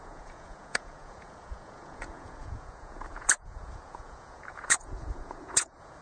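Short, sharp squeaks from a predator call used to lure a fox, four of them, the last three loudest and close together, over a faint steady outdoor background.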